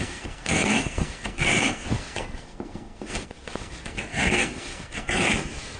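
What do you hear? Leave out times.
Japanese replaceable-blade handsaw crosscutting wood.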